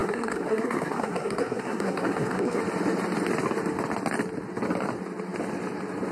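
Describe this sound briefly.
Ride-on miniature railway train running along the track: steady rolling clatter of the wheels on the rails with a steady hum from the locomotive's drive. Sharp clicks come now and then.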